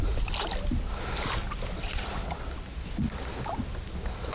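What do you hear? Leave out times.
Small-boat water sounds: water lapping and splashing around the hull and a bait splashing at the surface as it is reeled in, under a low rumble. A few sharp light clicks are scattered through.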